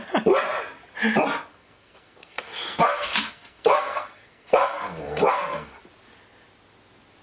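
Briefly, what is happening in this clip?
Husky barking over and over in alarm at an unfamiliar elk mount, in uneven clusters.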